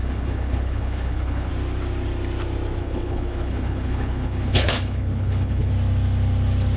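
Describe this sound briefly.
Steady low machine hum from the food truck's equipment.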